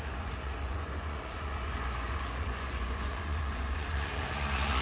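Can-Am Spyder three-wheeled motorcycles riding past, with a steady low engine hum and road noise. Near the end an engine note rises as a machine accelerates.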